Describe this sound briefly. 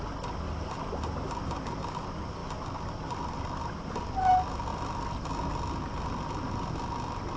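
Steady low hum and rushing noise of a small fishing boat moving on calm water, with a faint steady whine.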